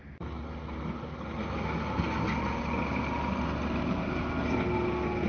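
Diesel dump truck engine running as the truck approaches, the sound jumping in abruptly under half a second in and growing louder for about two seconds before holding steady.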